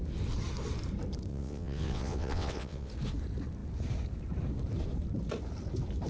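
Wind buffeting the microphone aboard a small fishing boat at sea, a steady low rumble, with a couple of sharp clicks near the end.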